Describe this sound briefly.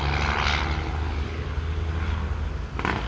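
Freight train of hopper cars rolling through a road crossing: a steady low rumble.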